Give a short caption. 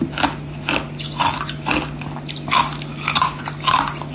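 Close-up crunching and chewing of thin, crispy pieces of frozen ice dusted with powdery matcha.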